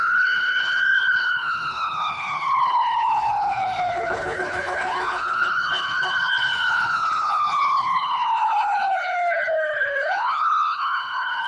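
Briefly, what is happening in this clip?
Wailing emergency sirens of a paramedic rescue ambulance and a sheriff's patrol car responding together.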